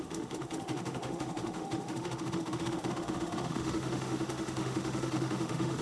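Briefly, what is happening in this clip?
CNY portable computerized embroidery machine stitching through thick fabric, its needle running in a fast, steady rhythm.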